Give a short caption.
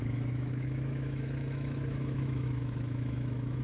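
Four-wheeler ATV engine running steadily under way.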